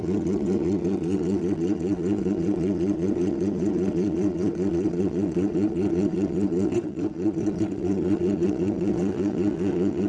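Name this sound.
race car engine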